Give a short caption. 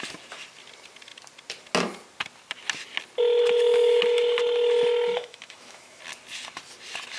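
Ringback tone of an outgoing call heard through a phone's speakerphone.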